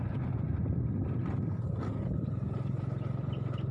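Small motorcycle engine running steadily at cruising speed, heard from on the bike.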